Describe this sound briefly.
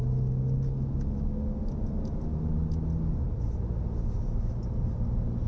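Seat Leon's engine and road noise heard from inside the cabin.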